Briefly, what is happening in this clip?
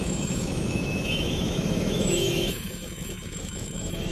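Motorcycle riding through city traffic: the bike's engine and rushing wind.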